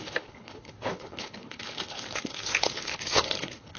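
Foil wrapper of a Panini Prizm Choice trading-card pack crinkling as it is handled and opened: a string of irregular sharp crackles, loudest about three seconds in.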